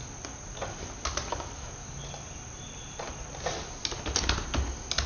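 Typing on a computer keyboard: irregular, faint key clicks, sparse at first and coming thicker in the second half, over a steady high-pitched whine.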